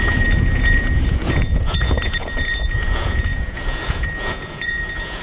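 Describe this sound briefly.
Santa Cruz Nomad mountain bike riding down a rocky trail.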